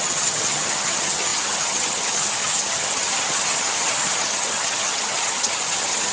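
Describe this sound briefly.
Rain pouring steadily in a thunderstorm, a constant hiss.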